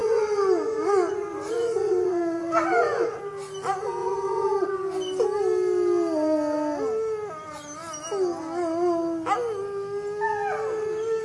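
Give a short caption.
A dog howling and whining in long, wavering cries, one after another with short breaks between them.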